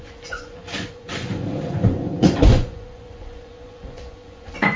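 Handling noises on a wooden kitchen table: scattered clicks and rustling, with one louder thump about two and a half seconds in, over a faint steady hum.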